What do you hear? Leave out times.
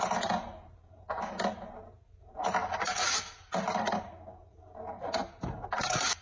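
Metal-wire kinetic desk toy clicking and rattling as a cat paws at its wire track, in about ten short bursts of rapid clicks with brief pauses between them.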